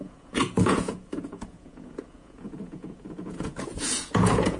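Cardboard toy packaging being handled by hand: rustling with two louder knocks, one about a second in and one near the end.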